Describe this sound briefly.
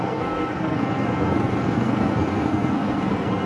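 Metal lathe running with its cutting tool turning down a weld-built-up steel stub axle, machining the worn bearing seat back to the bearing-fit size. A steady machine whir with several steady whining tones over it.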